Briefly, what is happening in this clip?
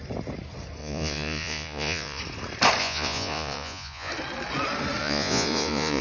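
Traxxas X-Maxx electric RC monster truck driving on gravel: its brushless motor whines up and down in pitch over the crunch of tyres on loose stones, with wind buffeting the microphone.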